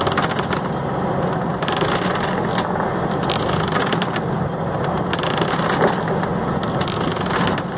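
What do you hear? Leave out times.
A fishing boat's engine running steadily, with irregular knocks and clicks over a dense noise.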